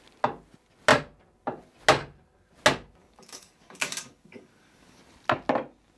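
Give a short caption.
Japanese pull saw cutting through a turned wooden chair post held in a bench vise, in rapid, even strokes with a ringing tone from the blade.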